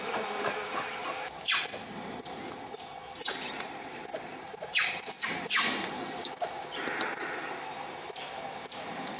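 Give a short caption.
Wild birds and insects calling.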